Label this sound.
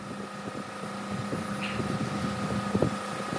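mallet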